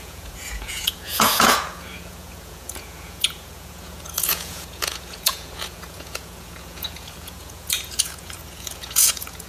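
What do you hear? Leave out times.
Close-up chewing of crisp shredded green mango salad eaten by hand, with scattered small crunches and mouth clicks.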